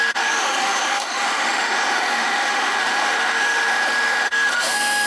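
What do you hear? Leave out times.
Vintage Unisaw table saw running with a steady whine.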